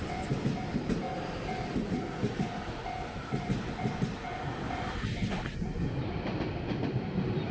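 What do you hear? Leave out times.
Japanese level-crossing warning bell ringing in a fast, steady repeated clang while a Tobu Tojo Line train passes, its wheels clattering over the rail joints.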